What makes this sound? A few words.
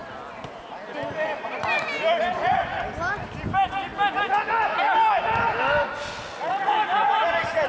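football players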